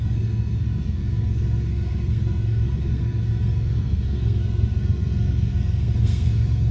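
Steady low vehicle rumble heard from inside a car cabin at a railroad crossing, with one sharp click about six seconds in.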